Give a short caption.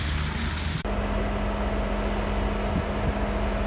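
Truck-mounted concrete boom pump's diesel engine running steadily at constant speed, powering the pump.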